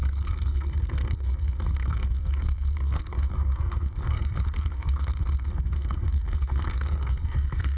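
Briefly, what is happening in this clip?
Steady low rumble of wind and riding noise on a moving camera's microphone along a rough dirt trail.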